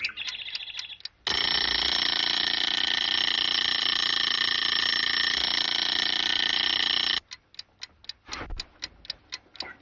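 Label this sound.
clock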